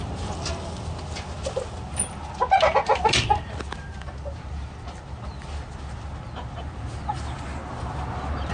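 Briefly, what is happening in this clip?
Gamecock roosters in a coop.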